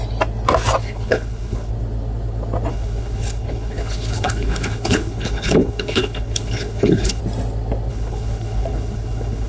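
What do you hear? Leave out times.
Handling noise from a box of nail polish bottles in a foam tray: scattered light clicks, knocks and rubbing of bottles and caps.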